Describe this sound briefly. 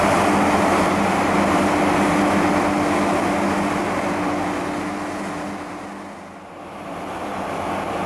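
Steady hum and rush of a tanker ship's engine and deck machinery as it creeps into a canal lock.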